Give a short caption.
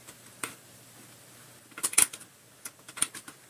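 Irregular small clicks and taps of plastic vacuum-cleaner parts and wiring being handled and pushed back into place during reassembly of a Dyson DC40.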